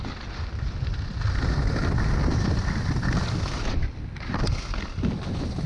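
Wind buffeting an action camera's microphone during a ski run, with skis sliding over snow; a couple of sharp knocks about four and a half seconds in.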